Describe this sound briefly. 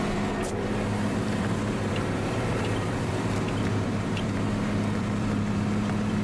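International 5288 tractor's six-cylinder turbo-diesel engine running steadily under load, heard inside the cab, as it pulls a Vermeer 605M round baler through cornstalks.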